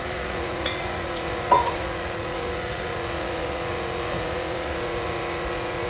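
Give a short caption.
Electric stand mixer running steadily at its low 'stir' speed, mixing chocolate cake batter.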